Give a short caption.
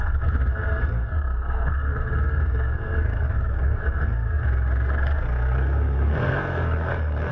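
Sport motorcycle's engine running under way, heard close to the rear wheel with heavy wind and road noise.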